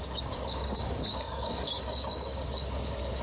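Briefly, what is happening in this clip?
Shantui crawler bulldozer's diesel engine running under load as it pushes soil, with its steel tracks squealing and clanking.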